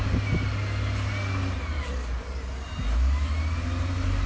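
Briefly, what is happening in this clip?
Heavy diesel construction machinery running with a steady low engine sound and scattered knocks and clanks.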